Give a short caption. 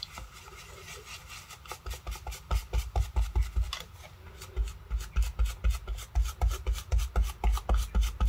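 Ink-blending brush scrubbed back and forth over card.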